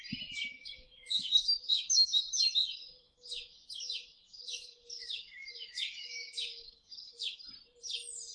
Birdsounds recorded with Zoom H5 and post-processed with Audacity. I think there are sparrows and a great-tit. Correct me if i am wrong, i am not an expert in bird sounds :) Enjoy!
bird, field-recording, forest, tweet, nature, birdsong, birds, sparrows, spring, sparrow, great-tit